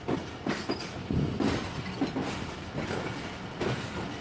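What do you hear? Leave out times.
Millat Express passenger coach wheels clattering over rail joints and points while the train rolls slowly out of the station, a run of sharp, irregular knocks over a steady rolling rumble.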